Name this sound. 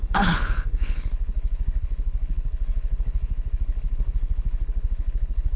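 motorcycle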